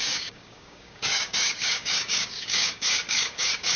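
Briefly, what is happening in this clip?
Aerosol spray-paint can giving short bursts of spray.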